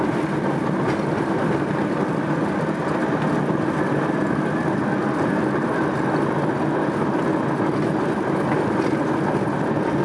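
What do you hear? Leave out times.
Cessna 206's piston engine drones steadily at approach power, with a high horn-like tone sounding on and off.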